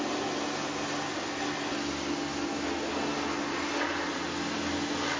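Steady motor-driven machine noise with a hiss, joined by a low hum about two seconds in.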